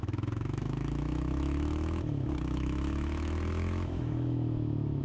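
Yamaha sport ATV engine accelerating under load, its pitch climbing and dropping at an upshift about two seconds in, then climbing again with another shift about four seconds in.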